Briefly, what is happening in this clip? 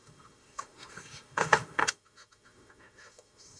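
Mostly quiet.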